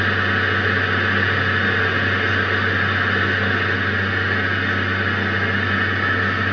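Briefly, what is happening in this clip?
Dense ambient sound from a film soundtrack, with no dialogue.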